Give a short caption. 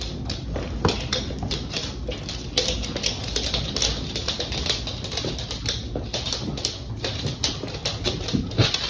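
A dog's claws clicking on a hard floor as it walks and moves about: a quick, irregular run of taps.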